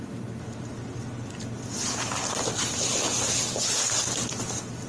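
Footsteps scuffing on a concrete sidewalk for a couple of seconds, with small clicks, over a low steady hum.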